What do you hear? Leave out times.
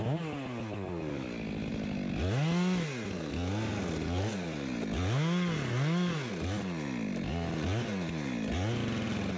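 Stihl chainsaw engine running steadily.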